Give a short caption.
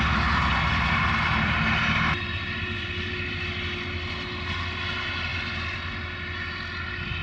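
UTB U650 tractor's four-cylinder diesel engine running steadily under load while pulling a plough.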